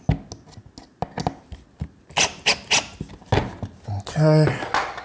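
Irregular sharp clicks and taps of hand tools and small screws being handled on a plywood crosscut sled. A man's voice follows over the last couple of seconds.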